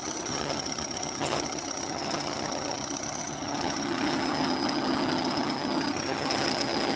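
Crawler bulldozer's diesel engine running under load as it pushes earth and stumps with its blade, with a steady high whine over the engine. The engine gets a little louder about halfway through.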